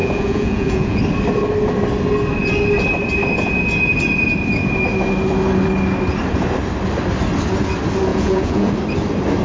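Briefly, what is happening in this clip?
Canadian National freight train's cars rolling past: a steady rumble and clatter of steel wheels on the rails, with high wheel squeal that wavers in pitch and comes and goes.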